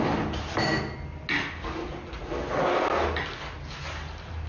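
Handling sounds on a work surface: two sharp knocks about a second in, then a soft rubbing, as items are moved and set down.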